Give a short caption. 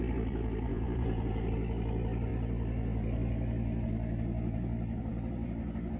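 Chevrolet Corvette Z06 V8 running at low speed with a steady, deep exhaust note.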